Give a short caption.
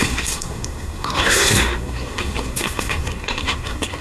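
A person eating close to the microphone.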